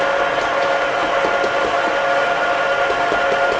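Stand mixer motor running steadily at low speed, a steady hum with a whine above it, its dough hook kneading a wet bread dough in a stainless steel bowl. Faint irregular knocks sound under the hum.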